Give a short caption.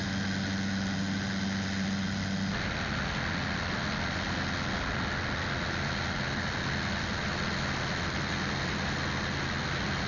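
Amphibious trike's engine and pusher propeller running steadily at full takeoff power.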